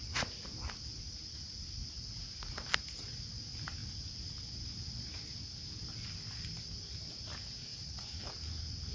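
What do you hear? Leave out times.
A faint, steady high-pitched insect chorus, with scattered soft clicks and crunches of footsteps on fallen leaves.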